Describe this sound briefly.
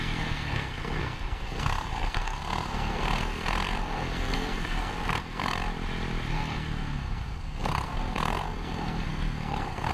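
Motocross dirt bike engines revving hard, their pitch climbing and dropping over and over as the bikes accelerate and shift.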